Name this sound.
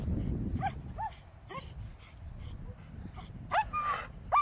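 dog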